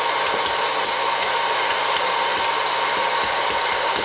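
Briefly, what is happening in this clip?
Vintage Wear-Ever Popcorn Pumper hot air popper running: its fan and heater blow steadily with a constant whine, while popcorn kernels pop and rattle in the chamber as many sharp clicks.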